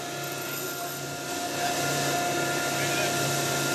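Fishing boat under way at speed: a steady engine drone with the rush of the hull and wake spray, growing a little louder about halfway through.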